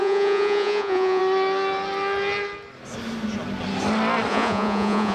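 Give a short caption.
Race car engines at high revs: a kart-cross buggy's engine revving.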